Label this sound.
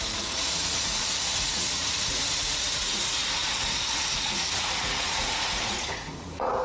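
water faucet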